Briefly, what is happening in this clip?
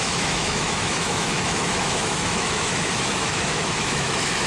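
WAG7 electric locomotive's horn sounding one long blast at speed.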